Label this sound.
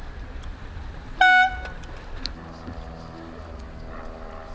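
horn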